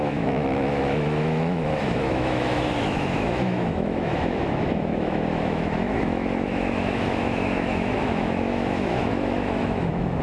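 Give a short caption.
2019 Husqvarna FC350 dirt bike's 350 cc single-cylinder four-stroke engine, being run in on its break-in ride, revving up and down as it is ridden along a dirt trail. Its pitch climbs and falls again and again with throttle and gear changes.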